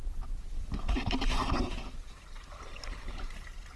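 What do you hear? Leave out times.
Lake water splashing and lapping around a kayak.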